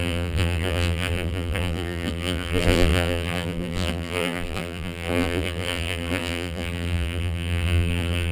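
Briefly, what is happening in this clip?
Downhill mountain bike rolling over a rocky dirt trail.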